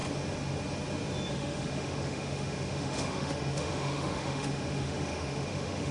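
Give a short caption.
Steady hum and whir of a running inkjet printer's machinery with a low drone.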